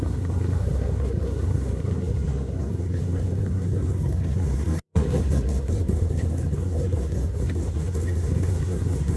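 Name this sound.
car engine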